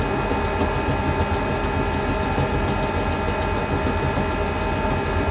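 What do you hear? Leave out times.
Endodontic motor driving a martensitic NiTi rotary file in reciprocating motion to bypass a broken file in a curved canal: a steady whine with a fast, regular ticking.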